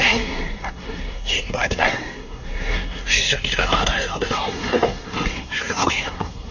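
A man whispering in short bursts with pauses; the words are not made out.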